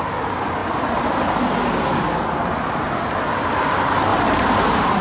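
A car approaching on a wet road and passing close by, its tyres hissing on the wet surface. The hiss grows louder to a peak near the end, then begins to fade.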